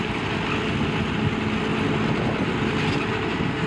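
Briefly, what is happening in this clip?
Massey Ferguson 3070 tractor's diesel engine running steadily under load, pulling a three-furrow Kverneland plough.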